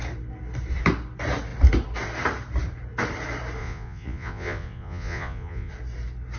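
Footsteps across a small room and objects being moved about: scattered knocks, clicks and rustles, busiest about one to two and a half seconds in.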